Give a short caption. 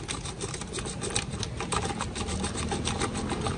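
Small handheld electric whisk running in a plastic jug of blue drink mix, over a steady low hum.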